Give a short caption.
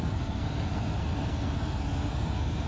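Massey Ferguson MF-487 combine harvester running steadily while its unloading auger discharges grain from the tank onto a tarp.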